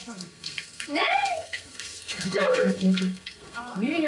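Water from a garden hose splashing and spattering, with voices calling out twice over it.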